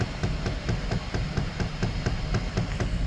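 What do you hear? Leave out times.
3D printer running: a steady low hum of its motors and fans.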